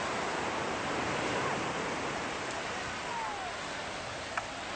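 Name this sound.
ocean waves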